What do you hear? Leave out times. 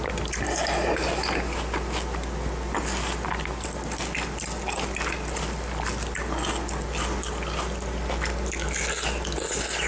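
Close-miked chewing of watermelon chunks from watermelon punch (hwachae): crisp, wet crunches and mouth sounds, with a handful of louder bursts spread through. A low steady hum lies underneath.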